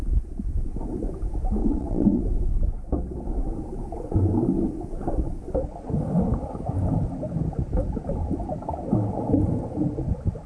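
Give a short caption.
Muffled rumbling and gurgling of water moving around a camera held in the sea.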